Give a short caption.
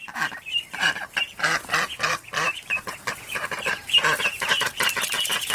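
Ducks calling: half-grown ducklings with an adult duck.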